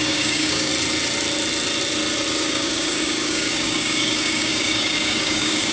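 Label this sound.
disc sander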